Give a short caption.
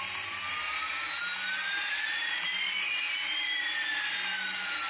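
Toy remote-control helicopter's small electric motors and rotors whirring.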